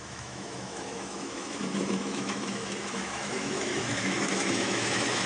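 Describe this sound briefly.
Hornby model train running around the layout: motor whirring and wheels rattling over the rail joints.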